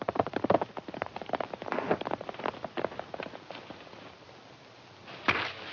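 Old film soundtrack of galloping hoofbeats mixed with gunshots: a rapid clatter of sharp impacts that thins out about three and a half seconds in, then one sharp crack near the end followed by a rush of scuffling noise.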